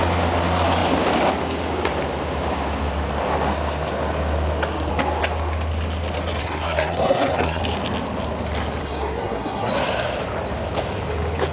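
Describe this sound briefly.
Longboard wheels rolling and sliding on asphalt: a steady low rumble with several louder scraping hisses from slides.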